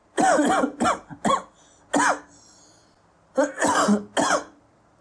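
A man coughing close to the microphone in two short fits, about four coughs and then, after a pause, about three more.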